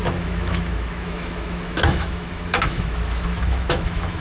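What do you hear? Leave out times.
Scattered clicks and knocks of plastic connectors and ribbon cable against the sheet-steel case as gloved hands work inside an old desktop computer.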